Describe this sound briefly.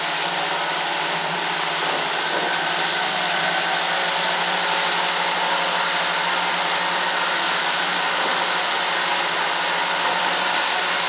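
Motorboat running at speed on open sea: a steady engine drone under the constant rush of water and spray from the hull and wake.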